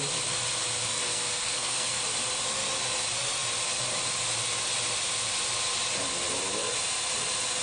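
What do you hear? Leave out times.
Small quadcopter drone hovering, its four electric rotors giving a steady buzzing whine.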